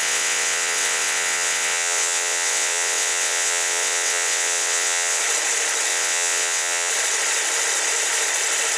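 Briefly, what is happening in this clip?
Wood-Mizer LT40 portable band sawmill running steadily, its engine and band blade going with a constant high whir.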